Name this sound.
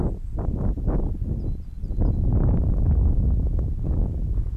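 wind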